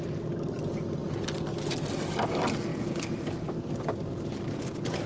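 Boat engine running steadily, with scattered light clicks and knocks over it.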